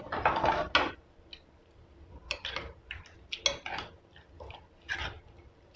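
Metal spoon stirring a wet salad of chickpeas, potato and onion in a cut-glass bowl: a rush of wet stirring at first, then irregular clinks and scrapes of the spoon against the glass.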